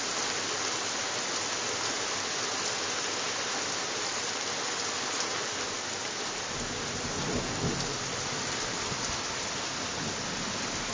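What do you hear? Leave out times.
Heavy rain falling steadily, with thunder rumbling through it.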